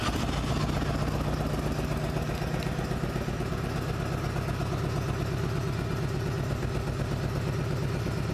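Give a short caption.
A 2018 Yamaha Star Venture's V-twin engine being started.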